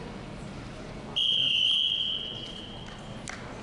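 One long, high whistle blast starting about one and a half seconds in, then fading over a second or so, signalling the stop at the end of the round.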